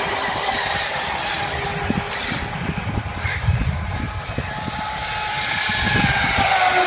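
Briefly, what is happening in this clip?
Brushless electric motors of RC catamaran speedboats whining at speed, the pitch dipping and rising with throttle and turns.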